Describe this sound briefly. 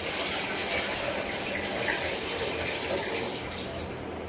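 Water running from a tap into a pot of uncooked rice, filling it to wash the rice.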